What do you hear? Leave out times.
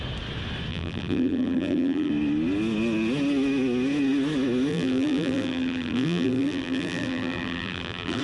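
Husqvarna TC250 two-stroke motocross engine at full race pace, its note climbing and dropping with throttle and gear changes.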